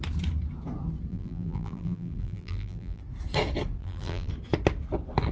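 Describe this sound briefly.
Small laser-cut plywood puzzle pieces being handled and worked.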